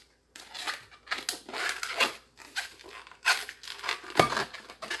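Latex modelling balloon squeaking and rubbing in short, irregular bursts as it is pinched and twisted by hand.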